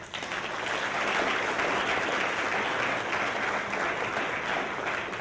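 Audience applauding: a dense wash of clapping that begins right away and thins a little near the end.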